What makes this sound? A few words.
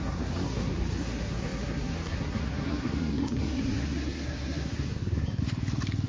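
vehicle engine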